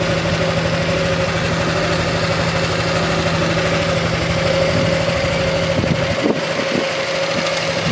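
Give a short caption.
Honda NSS300 Forza scooter's single-cylinder engine idling steadily.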